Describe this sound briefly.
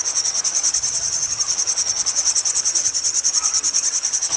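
Grasshopper stridulating: a continuous, steady high-pitched chirring made of rapid, evenly repeated pulses.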